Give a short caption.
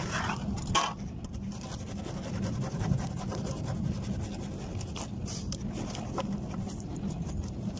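Wooden screed board being worked back and forth across a freshly poured wet concrete slab, scraping along the timber formwork edges to level the surface, with a few short knocks as the board bumps the frame.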